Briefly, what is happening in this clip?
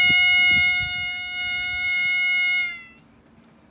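UK level crossing alarm sounder giving a continuous flat tone at one steady pitch rather than a yelp, a fault the recordist says it has had for about six years.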